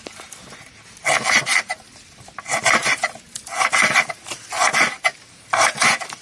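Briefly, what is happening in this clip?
Large kitchen knife cutting through fresh ginger root on a wooden chopping board. A few lighter cuts come first.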